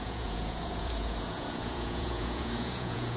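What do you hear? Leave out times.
Steady rain falling on a wet street and rooftops, a continuous hiss.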